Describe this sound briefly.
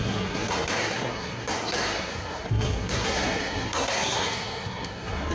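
Squash rally.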